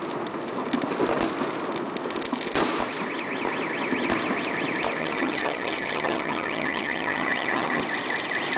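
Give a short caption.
Many fireworks going off at once: continuous crackling with louder bangs now and then.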